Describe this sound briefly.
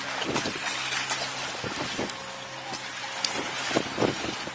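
Water splashing irregularly as a tiger shark thrashes at the surface alongside a boat.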